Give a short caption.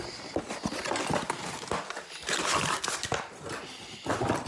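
Cardboard toy box and its plastic packaging being handled and opened: crinkling plastic, rustling and tearing with scattered clicks and knocks.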